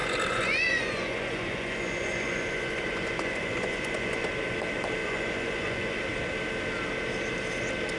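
Heavy rotator wrecker's engine and hydraulics running under load as it lowers a suspended school bus: a steady drone with a constant mechanical whine. About a second in there are two short squeals that rise and fall in pitch, and a few faint clicks follow.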